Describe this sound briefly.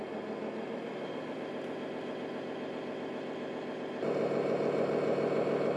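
Engine sound of a radio-controlled 1:14-scale-style Mercedes-Benz SK 6x6 tipper truck, running and revving steadily.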